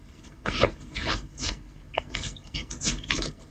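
Paper envelope on a picture-book page being opened and a small letter card pulled out of it: a run of faint, short paper rustles and crinkles starting about half a second in.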